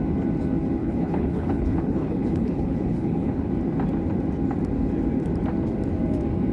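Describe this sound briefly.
Inside the cabin of a Boeing 737-800 taxiing on the ground: a steady loud rumble from the airframe and wheels rolling over the taxiway, with the CFM56 engines at low power giving a steady whine.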